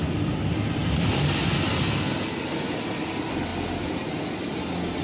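2009 Chevy Silverado 1500's engine heard from inside the cab, brought up from idle to a fast idle of about 2000 rpm. A rush of sound swells about a second in, then eases. It runs smoothly and evenly after a head gasket replacement.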